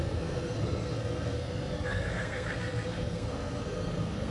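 Steady low hum of idling engines, with a brief fast chatter about two seconds in.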